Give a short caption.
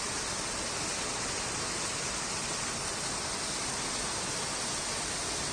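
Fast-flowing floodwater rushing.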